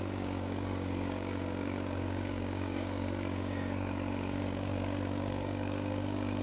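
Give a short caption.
New Holland tractor's diesel engine running steadily under heavy load while it drags a disc harrow through soft soil.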